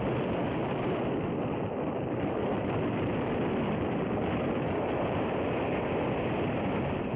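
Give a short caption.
Boeing 777's jet engines rumbling loudly through touchdown and the landing rollout, with wind on the microphone.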